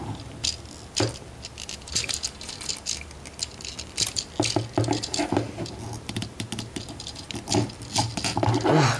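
Hard plastic parts of a toy action figure clicking and tapping as they are handled and fitted together: scattered clicks, coming in small clusters, busiest near the end.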